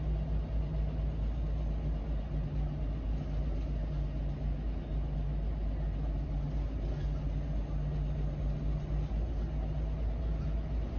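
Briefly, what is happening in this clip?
Scania L94UB city bus heard from inside the passenger cabin, its Scania DSC9 diesel engine and ZF Ecomat automatic pulling the bus along with a deep rumble.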